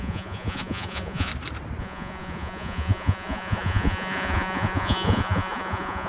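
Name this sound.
traffic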